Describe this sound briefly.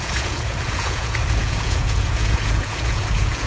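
A boat under way: a steady low rumble with wind buffeting the microphone and a hiss of water.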